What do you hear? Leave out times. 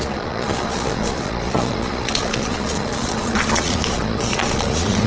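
A sheet of paper being folded by hand: rustling and fingers rubbing along creases, with scattered small taps and crinkles.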